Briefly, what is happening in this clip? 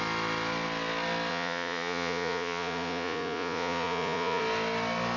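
Supercharged V8 held at high revs through a burnout.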